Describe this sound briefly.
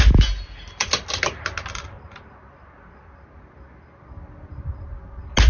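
CZ 457 LRP .22 LR bolt-action rifle firing Eley Bullseye Pistol X rimfire rounds.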